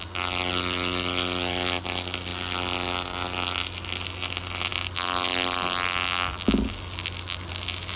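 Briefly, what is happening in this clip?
A 200 W laser cleaning machine ablating paint from wood.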